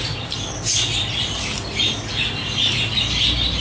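Close-up eating sounds: wet mouth clicks from chewing and fingers mixing rice with curry on a plate, a string of short clicks every half second or so over a low steady hum.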